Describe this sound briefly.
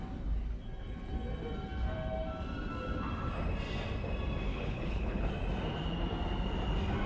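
New York City subway train running in an underground station, its rumble growing steadily louder.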